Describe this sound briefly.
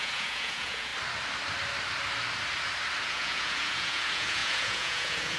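HO scale model freight train rolling close by on sectional track: a steady rushing hiss of metal wheels on the rails.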